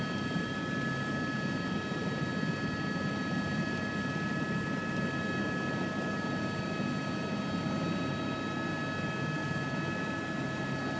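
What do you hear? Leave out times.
Helicopter engine and rotor running steadily on the ground, heard from inside the cabin.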